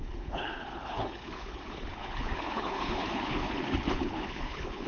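Sea washing against the foot of a sea wall, a steady hiss of moving water, with a brief high tone about half a second in.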